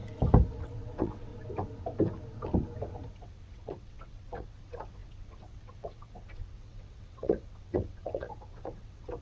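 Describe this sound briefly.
Electric bow-mounted trolling motor on a bass boat humming steadily.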